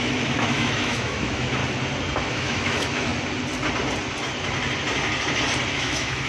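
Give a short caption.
Steady rumble of road traffic.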